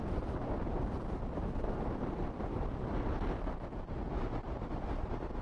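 Wind rushing over the microphone of a motorcycle ridden at freeway speed, a steady roar with the bike's running noise underneath.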